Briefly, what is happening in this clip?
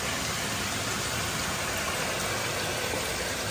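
Kitchen exhaust fan running steadily: a low hum under an even rushing noise.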